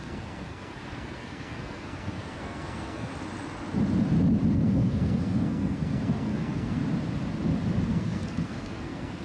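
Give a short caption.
Thunder rumbling over the sea.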